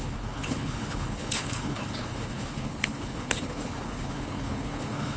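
A few light clicks and scrapes of an HDMI plug being handled and pushed into a small USB-C hub on a tablet, over a steady low hum.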